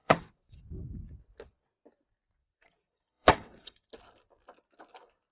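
Cardboard shipping box being handled and opened with a knife: two sharp knocks about three seconds apart, with crackling and scraping of cardboard and packing tape after the second.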